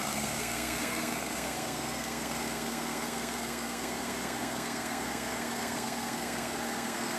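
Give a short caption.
Diesel tractor engines of a Mahindra Yuvo 575 DI and an Eicher 380 working under heavy load, as the Mahindra tows the Eicher and its loaded trolley out of deep mud.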